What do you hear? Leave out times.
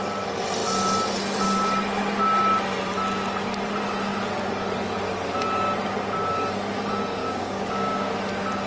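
Diesel engine of a tracked logging machine running steadily on a steep slope, with a warning alarm beeping at an even pace throughout.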